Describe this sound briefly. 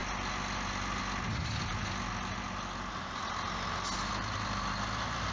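Renault Kerax 410dCi dump truck's diesel engine running steadily while the tipper body is lowered.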